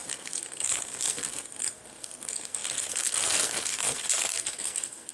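Plastic packaging of a laptop power adapter crinkling and rustling as it is handled, in irregular crackles that are loudest in the middle.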